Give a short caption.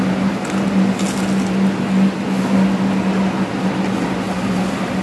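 Steady machine hum, like a fan or appliance.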